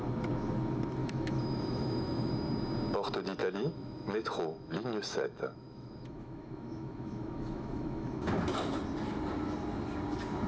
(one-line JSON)
{"title": "RadioFreeRobots T3 Porte d'Italie", "latitude": "48.82", "longitude": "2.36", "altitude": "64", "timezone": "GMT+1"}